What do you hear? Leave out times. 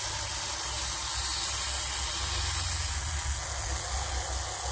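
Compressed-air aerosol generator hissing steadily at about 3 atmospheres, blowing a varroa-treatment aerosol into a beehive through its entrance hole.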